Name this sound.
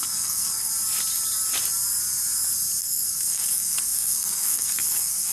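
insects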